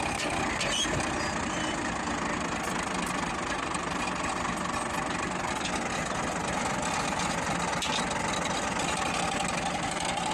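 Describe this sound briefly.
Tractor engine idling steadily, with a few sharp metallic clicks and clinks as the cultivator's hitch pins and lower links are worked into place on the three-point linkage.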